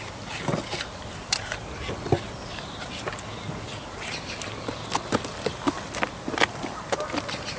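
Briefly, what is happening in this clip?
Goats eating treats from a hand.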